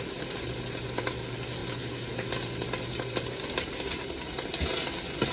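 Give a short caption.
Chopped bacon sizzling and crackling steadily as it fries in an enameled cast iron Dutch oven, stirred now and then with a spatula.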